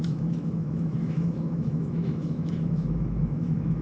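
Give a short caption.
Steady low hum with scattered light clicks and taps as a small FPV drone and its parts are handled at a work desk.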